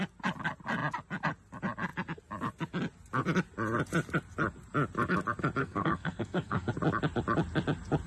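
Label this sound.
duck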